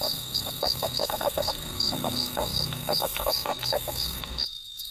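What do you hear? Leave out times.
Night insect chorus: a continuous high-pitched trill with a regular pulsed chirping over it, typical of crickets.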